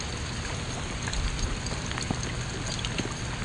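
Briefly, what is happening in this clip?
Steady light rain, with scattered small raindrop ticks.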